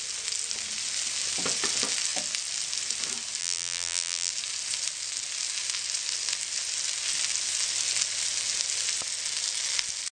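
Corn-flour-coated fish pieces shallow-frying in a little oil in a flat pan, making a steady sizzle with fine crackling.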